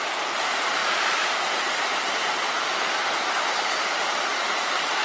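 Shallow, rocky mountain stream rushing steadily over stones, with white water running between boulders.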